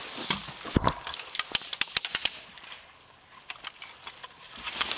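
Airsoft gunfire exchanged around a wooden fort: a quick, irregular run of sharp cracks about a second in, lasting about a second and a half, then a few scattered cracks later.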